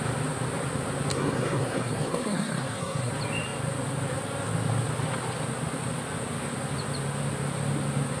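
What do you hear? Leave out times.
Asian honey bees (Apis cerana) buzzing steadily over an open hive box.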